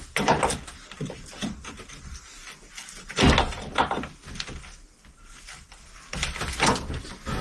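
A hand tool knocking and clinking against a stuck nut and bolt on a steel bracket mount: a string of irregular sharp knocks, the loudest about three seconds in.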